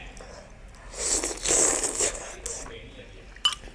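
Close-miked eating sounds: a loud, noisy slurp of spicy broth lasting about a second, in the middle. Near the end, a single sharp clink of the metal spoon against the ceramic bowl.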